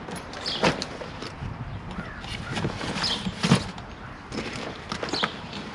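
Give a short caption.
Soft motorcycle sissy-bar bag being handled and stuffed: fabric rustling and scraping, with a few short knocks.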